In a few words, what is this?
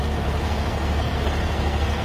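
diesel engine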